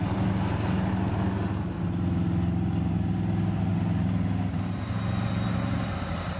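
Can-Am Outlander ATV engines running steadily at low speed as the quads ride by on a dirt trail. The engine note weakens about five and a half seconds in.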